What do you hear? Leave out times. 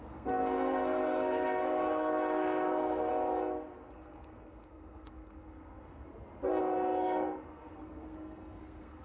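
Diesel freight locomotive's air horn sounding a long blast, a short blast and a long blast over the low rumble of the locomotive's engines. The pattern follows another long blast just before and matches the long-long-short-long grade-crossing signal.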